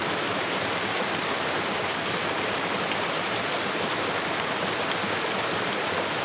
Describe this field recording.
The stream goes over a small waterfall